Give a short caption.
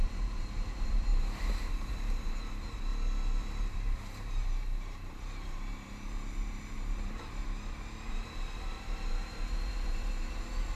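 Can-Am Outlander ATV engine running at trail-riding speed, its pitch rising and falling a little with the throttle, over a constant low rumble of wind on the microphone.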